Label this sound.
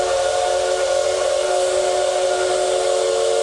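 steam whistle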